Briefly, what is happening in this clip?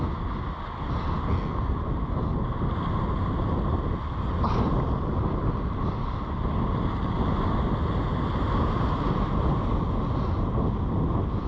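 Steady wind buffeting the microphone, with small waves washing on the shore.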